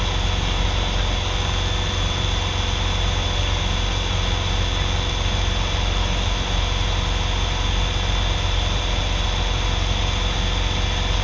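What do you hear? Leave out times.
Moragon M-1 light aircraft's piston engine and propeller running steadily at climb power, heard from inside the cockpit: a constant low drone with a steady hum over it.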